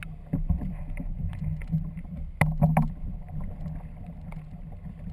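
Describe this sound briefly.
Choppy water sloshing and slapping against the hull and outriggers of a tandem trimaran kayak, with a steady low rumble and scattered knocks and clicks.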